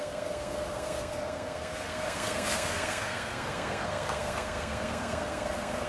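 Steady machine hum with a constant whine. About two and a half seconds in, a thin plastic carrier bag rustles as a wrap is slipped into it.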